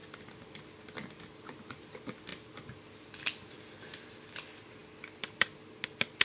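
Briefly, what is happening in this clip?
A spoon clicking and scraping against a clear plastic cup while stirring thick green slime.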